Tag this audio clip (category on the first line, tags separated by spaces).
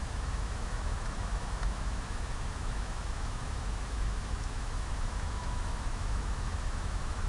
Soundscapes > Nature
raspberry-pi alice-holt-forest